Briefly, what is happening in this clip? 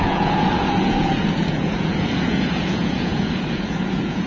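Steady low outdoor rumble.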